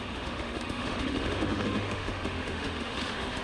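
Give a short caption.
Two-stroke single-cylinder engine of a 2020 KTM 300 XC-W TPI dirt bike running under way.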